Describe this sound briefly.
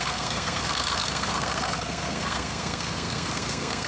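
Steady running of construction engines: a small vibratory plate compactor working the fresh asphalt alongside the diesel engine of an XCMG asphalt paver.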